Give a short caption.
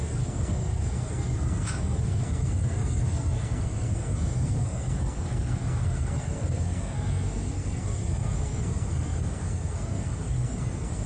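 Steady low rumble of wind buffeting the microphone outdoors.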